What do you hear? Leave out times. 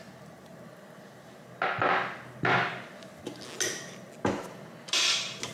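Kitchen clatter while making bread dough: a string of short knocks and clinks, each fading quickly.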